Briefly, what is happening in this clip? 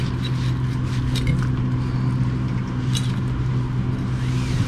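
Kitchen knife cutting and scraping through a Korean rockfish on a plastic cutting board while it is filleted: irregular rasping strokes as the blade works along the bones, over a steady low hum.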